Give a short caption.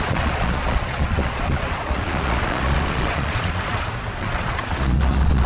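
Wind buffeting the microphone in gusts over the wash of water around a sailing boat under way.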